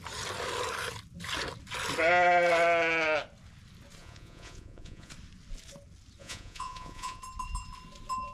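A goat bleating once, loudly, a wavering call of just over a second about two seconds in. Two short hissing bursts come before it.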